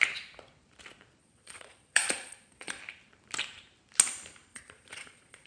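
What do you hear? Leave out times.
Blue and white slime squeezed and folded by hand, giving an irregular run of wet crackles and pops.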